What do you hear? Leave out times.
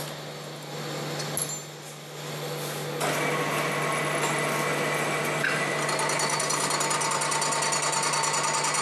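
Milling machine running with a steady hum and a loud hissing workshop noise.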